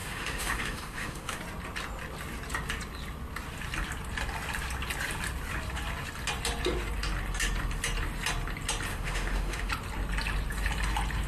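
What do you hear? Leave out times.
Silicone whisk stirring milk and chocolate in a stainless steel pot, a faint liquid swishing with light taps of the whisk against the pot.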